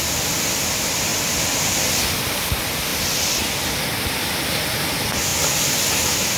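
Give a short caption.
Steady rushing roar of fast river water breaking in a large standing surf wave, swollen by floodwater.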